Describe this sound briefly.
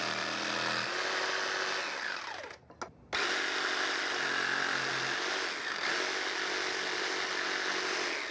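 Cordless jigsaw cutting an oak board.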